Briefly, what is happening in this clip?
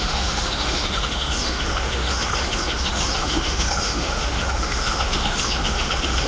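Many small songbirds chirping and trilling rapidly over the steady rush of flowing water.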